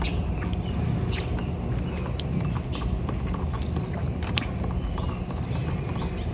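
Small birds chirping in short, scattered calls over a steady low rumble, with a single sharp tap about four and a half seconds in.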